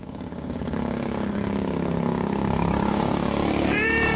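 Mini bike's small engine running as it rides toward and past, getting steadily louder as it nears. A brief shout rises over it near the end.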